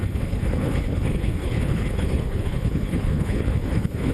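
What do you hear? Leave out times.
Motorcycle riding at road speed: a steady heavy rumble of wind on the microphone over the engine, whose note rises and falls a little with the throttle.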